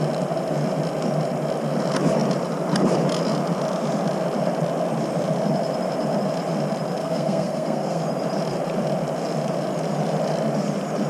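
Scooter rolling along a concrete path: a steady noise from the wheels, with two short clicks about two and two and a half seconds in.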